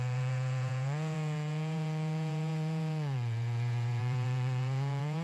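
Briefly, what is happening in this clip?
Clone Stihl 660 two-stroke chainsaw with a Cross Performance MMWS cylinder running at full throttle while cutting through a large log. Its pitch sags again and again as the bar is pushed into the wood and recovers as the load eases.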